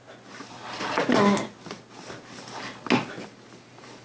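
Gigabyte M6900 gaming mouse buttons clicking: a few sharp, separate clicks one to two seconds apart, the loudest about a second in.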